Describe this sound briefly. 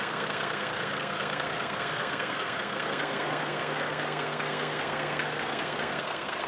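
Emergency vehicles' diesel engines idling and running, with voices in the background; the sound shifts at several cuts.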